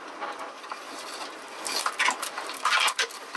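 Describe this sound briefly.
Hands working over a wooden bench, masking a board with tape and plastic film: scattered clicks and knocks of tools and materials handled and set down, with intermittent rustling of tape and plastic.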